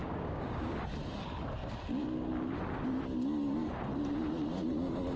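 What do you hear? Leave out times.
Enduro motorcycle engine under load, its pitch rising and falling over and over as the throttle is opened and eased.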